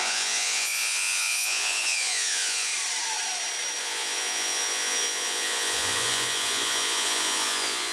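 Electric miter saw spinning up and cutting a wooden board, its blade winding down about two seconds in, while a shop vacuum hooked to the saw keeps running with a steady high whine and starts winding down near the end.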